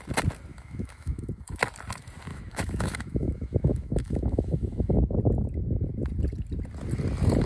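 Footsteps on snow-covered ice: a few separate sharp crunches, then from about halfway a quicker, denser run of low crunching and scraping.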